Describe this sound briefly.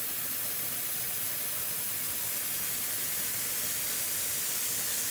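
Black Cat Firestix stick fountains burning, a loud, steady hiss of spraying sparks.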